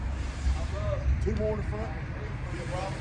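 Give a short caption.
Chevrolet S-10 pickup's engine running at low speed as the truck pulls out.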